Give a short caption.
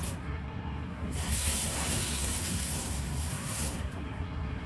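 Steady hiss of rain over a low rumble.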